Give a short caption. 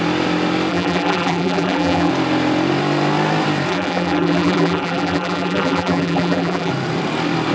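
1988 Kawasaki Mojave 250 quad's single-cylinder four-stroke engine running hard, its pitch rising and falling over and over as the throttle is opened and let off.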